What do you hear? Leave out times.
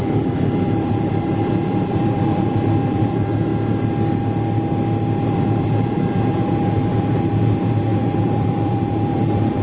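Boeing 777-300 jet engine and airflow heard from inside the passenger cabin in flight: a loud, steady drone with a constant whine on top and a low hum beneath.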